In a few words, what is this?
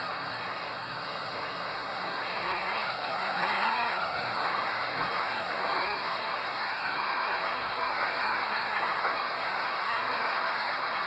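road traffic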